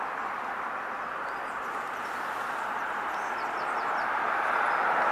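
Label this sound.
vehicle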